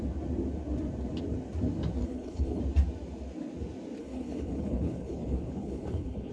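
Tram running on rails: a steady low rumble with scattered clicks, and a short high tone near the end.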